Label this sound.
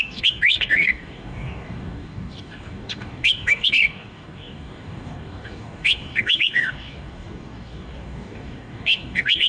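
bulbul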